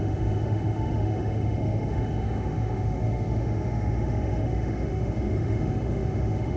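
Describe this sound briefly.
CRJ200's rear-mounted General Electric CF34 turbofans during the takeoff roll, heard inside the cabin: a loud, steady vacuum-like buzz over a low rumble, with several steady tones and one tone slowly rising in pitch as the engines wind up.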